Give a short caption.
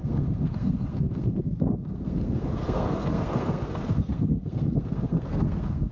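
Heavy wind noise buffeting the microphone of a camera carried by a skier moving fast downhill, mixed with the skis running over packed snow.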